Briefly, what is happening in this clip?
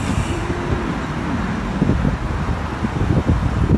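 Steady city road traffic noise: a continuous even hum of passing vehicles.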